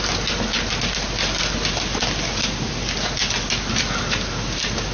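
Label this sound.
dog claws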